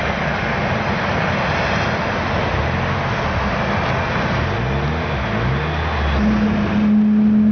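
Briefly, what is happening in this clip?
Boeing 767's jet engines running loud.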